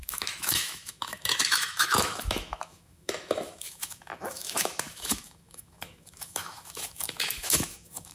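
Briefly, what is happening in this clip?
Hands handling and opening puzzle-shaped plastic clay containers and packaging.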